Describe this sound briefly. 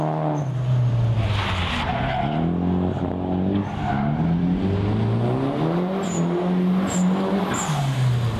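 Drift car engine revving hard and dropping back over and over as the car slides, the engine pitch climbing and falling many times, with bursts of tyre screech and a few sharp cracks.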